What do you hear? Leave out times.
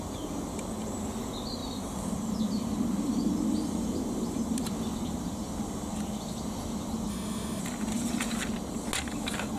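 Steady low background drone.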